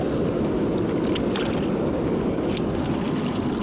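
Steady rush of fast-moving river water below a dam, with a few faint clicks over it.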